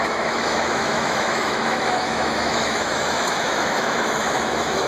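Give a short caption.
Steady hiss-like din of radio-controlled 4WD buggies racing on an indoor dirt track, echoing in the arena.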